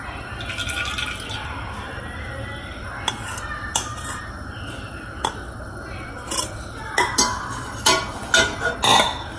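Cooking oil poured from a plastic measuring cup into a stainless-steel pressure cooker, a faint trickle with a few light clicks. Near the end a run of sharp metallic clinks and knocks as a metal ladle goes into the pot.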